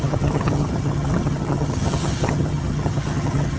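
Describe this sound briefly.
Steady low drone of a passenger ferry's engines under way, with wind buffeting the microphone and water rushing past the hull.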